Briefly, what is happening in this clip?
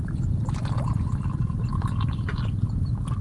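Coffee poured from a stainless steel thermos flask into a plastic cup.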